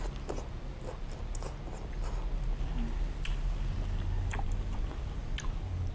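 Close-miked chewing of a lightly blanched shrimp, with wet mouth clicks throughout and a few sharper, louder clicks in the second half.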